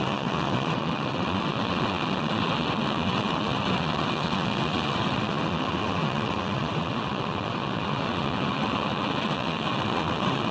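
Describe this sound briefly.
Steady wash of ocean surf and wind on an outdoor nest-camera microphone, rising and falling only slowly.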